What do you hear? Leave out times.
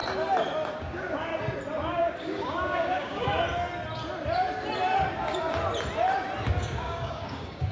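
Basketball game in a school gym: a crowd chatters steadily while a basketball is dribbled on the hardwood floor.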